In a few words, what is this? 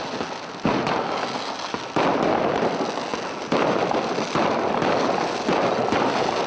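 firecracker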